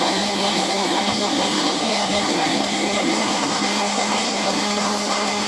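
Countertop blender motor running at a steady speed with a constant hum, puréeing blanched nettle leaves in broth into a smooth liquid soup.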